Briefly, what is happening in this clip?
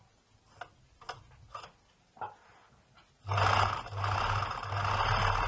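1972 Łucznik KL.441 electric sewing machine sewing through fabric.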